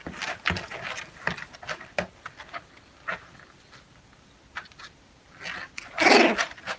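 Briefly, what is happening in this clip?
Shiba Inu puppies about three weeks old playing together.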